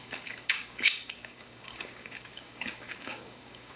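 Close-up eating sounds of grilled marinated beef short ribs (LA galbi): wet chewing and mouth clicks, with a string of sharp ticks. Two louder clicks come about a second in.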